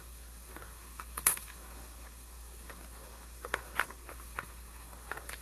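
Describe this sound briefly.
Plastic VHS cassette shell and screwdriver being handled: scattered light clicks and taps.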